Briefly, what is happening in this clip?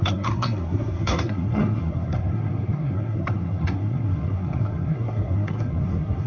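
Metal faucet adapter of a Philips on-tap water purifier being fitted and screwed onto a tap spout by hand.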